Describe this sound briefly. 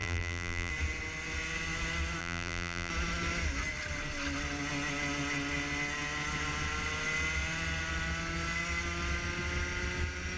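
Rotax Junior Max 125cc two-stroke kart engine at racing revs, heard onboard from the driver's own kart.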